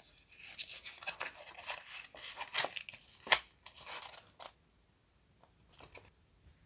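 Paper card crinkling and rustling as it is handled, a dense crackle lasting about five seconds with one sharper click about three seconds in, then a brief rustle near the end.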